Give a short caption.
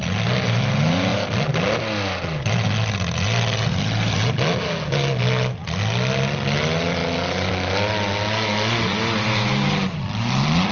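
Several demolition derby compact cars' engines revving hard and falling back over and over, overlapping, as the cars ram and push each other in the arena.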